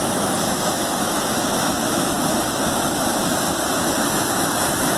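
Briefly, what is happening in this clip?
Heavy storm surf breaking against rocky cliffs, with white water churning below: a steady, unbroken rush of water in which no single wave stands out.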